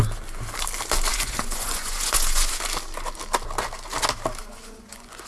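Plastic shrink wrap crinkling and tearing off a trading-card hobby box, mixed with sharp clicks and scrapes as the cardboard box is opened. About two seconds in there is one loud snap, and the rustling turns softer near the end as a paper insert is lifted out.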